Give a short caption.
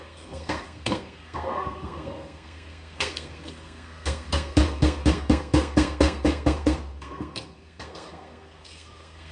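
Galvanized sheet-metal duct stack being cut with hand snips.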